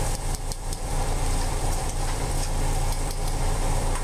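Vegetables frying in a skillet with a steady sizzle over a constant low hum, with a few light clicks of metal tongs as they are stirred.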